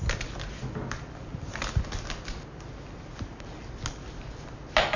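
A glass and a carton of milk being handled in a kitchen: scattered light clicks and knocks, with a louder, longer noise about five seconds in.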